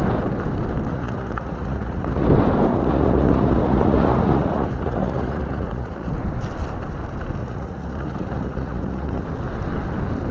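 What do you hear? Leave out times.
Rumble and crunch of an off-road electric skateboard's air-filled rubber tyres rolling over wet gravel and muddy dirt, with wind buffeting the microphone.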